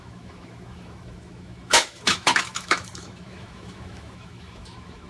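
A unokubi-zukuri katana cutting through a plastic soda bottle on a wooden post: one sharp hit about one and a half seconds in, then four quick clatters within the next second as the cut pieces fall onto the wooden deck.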